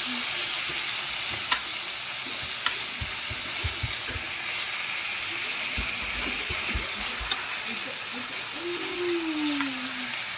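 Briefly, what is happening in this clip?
Thin slices of meat sizzling in a nonstick frying pan with a steady hiss, while a wooden utensil pushes and turns them, giving a few light clicks and bumps against the pan.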